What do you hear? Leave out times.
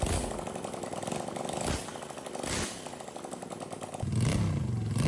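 Scooter engine rebuilt as a 250cc L-twin, running and revved again and again in short blips, its pitch rising and falling with each one.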